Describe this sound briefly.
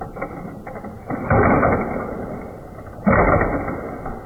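Small toy monster truck rattling as it rolls over concrete and up a plywood ramp.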